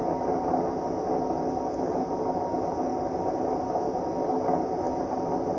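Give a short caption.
Star 9200 mini lightbar's rotator motors running, a steady hum.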